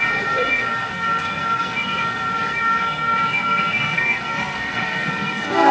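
A train horn held as one steady chord of several tones, warning the semi-trailer stuck on the crossing ahead. About five and a half seconds in, a louder sound with many tones comes in over it.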